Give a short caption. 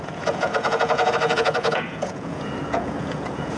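Hand tools clicking against a fitting on the metal casing of a German magnetic mine as it is taken apart: a few separate metallic clicks.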